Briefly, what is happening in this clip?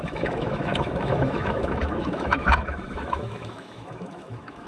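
Scuba diver's breathing heard underwater.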